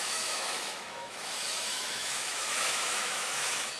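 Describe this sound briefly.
Freight cars rolling past on the rails.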